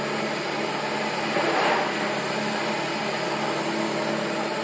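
Liebherr crawler excavator's diesel engine running steadily, with a brief louder rush of noise about one and a half seconds in.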